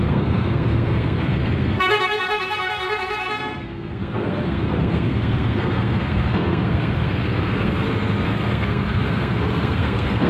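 A bus horn sounds once for about a second and a half, about two seconds in, over the steady rumble of a coach engine as the bus drives off the ferry.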